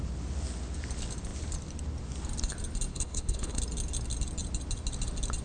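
Glass test tube rattling in a metal test-tube holder as it is shaken to dissolve the iodide salt: faint, fast, high-pitched clinking from about halfway through.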